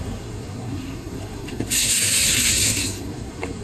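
Loose resin diamond-painting drills rattling in a brief shake lasting about a second, around the middle.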